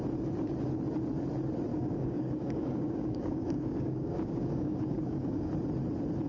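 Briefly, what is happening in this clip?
Steady cabin noise inside a Boeing 757 airliner in flight: the jet engines' drone and rushing airflow, with a steady hum, unchanging throughout.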